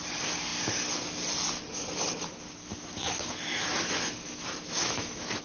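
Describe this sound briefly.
Cloth pocket diaper rustling and rubbing in irregular swishes as small hands stuff the absorbent insert into the shell, with a few light ticks, over a faint steady hum.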